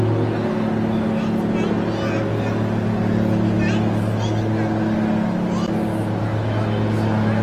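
A steady low mechanical hum with a droning tone that holds constant throughout, with faint, indistinct voices and a few short high chirps over it.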